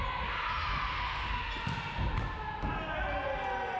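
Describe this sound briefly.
Volleyballs being struck and bouncing on a hardwood court floor, a rapid scatter of sharp hits, mixed with players' voices calling out. All of it echoes in a large sports hall.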